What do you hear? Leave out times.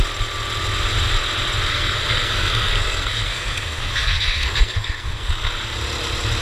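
Cadet racing kart's small engine at race pace, its pitch climbing and falling away again and again as it accelerates and slows for corners.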